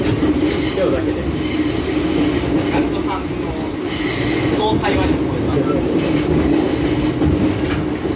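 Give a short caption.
Running noise of a Fujikyu Railway electric train heard from inside the car: a steady rumble of wheels on rail, with short high wheel squeals.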